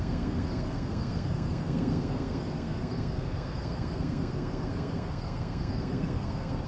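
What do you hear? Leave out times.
Outdoor ambience of crickets chirping steadily, a constant high insect drone, over a low wavering rumble.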